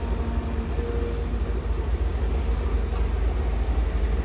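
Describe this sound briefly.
Heavy diesel engines of a Kobelco SK250 excavator and Howo dump trucks running steadily under load, a deep, constant rumble.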